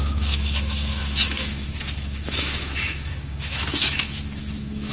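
Rubber coolant hose being worked by a gloved hand onto an engine's water pump outlet: soft rubbing and rustling with a few small clicks, over a steady low hum.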